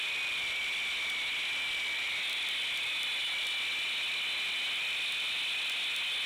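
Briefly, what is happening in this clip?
Handheld concrete saw cutting wet concrete: a steady, loud motor-and-blade whine whose pitch sags and recovers several times as the blade bites into the slab under load.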